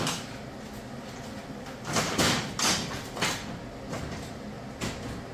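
Steel diamond plate being handled and worked, giving a series of irregular metallic clanks and knocks. A few of the loudest come close together around the middle.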